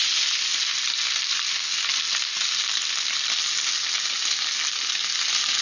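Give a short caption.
Diced salo (cured pork fat) sizzling and crackling in a hot non-stick frying pan as it renders its own fat, with no oil added.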